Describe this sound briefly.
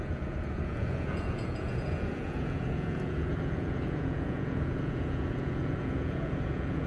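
Heavy construction machinery running steadily: an even engine drone with a low, unchanging hum.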